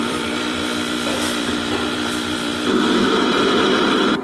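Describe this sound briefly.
Hiss and hum with steady tones from an old CRT television's speaker as a videotape plays.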